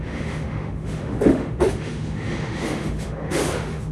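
A man breathing out hard through the nose during core exercise. There are two short, sharp breaths about one and a half seconds in and another near the end, over quiet room tone.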